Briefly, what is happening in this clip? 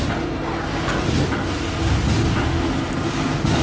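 Steady rushing background noise, with intermittent crinkling as a clear plastic bag of flat shoelaces is handled.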